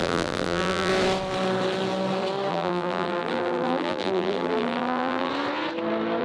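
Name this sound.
race car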